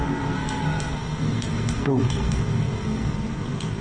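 A few sharp, scattered clicks from the handwriting tool as words are drawn on screen, over a low steady hum.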